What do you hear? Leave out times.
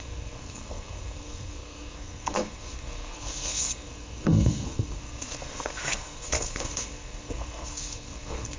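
A man drinking from a glass in a small room.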